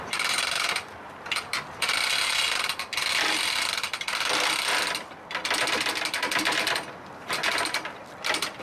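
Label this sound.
chain hoist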